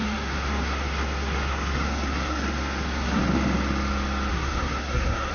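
Toyota Fortuner diesel engine idling steadily and smoothly, without the injector knock it had before its injector wiring was repaired.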